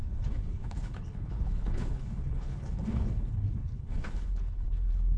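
Low vehicle rumble with scattered creaks and clicks; the rumble gets louder about four seconds in.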